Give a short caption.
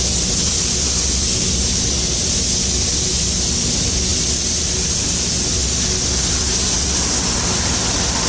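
Steady hiss of compressed-air spray guns spraying a glass coating, over a constant low rumble of spray-booth air handling.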